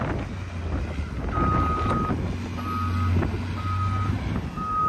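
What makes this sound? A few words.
reversing alarm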